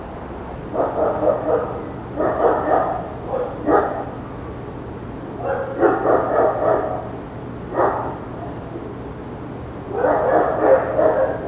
Soundscapes > Urban
Backyard dogs barking
Dogs barking in backyards on both sides of a home in the Riverdale neighbourhood of Yukon at around 10 p.m. on an August night. Recorded on a Zoom H2n in 150-degree stereo mode.
field-recording, barking, riverdale, pets, dogs, backyard, yukon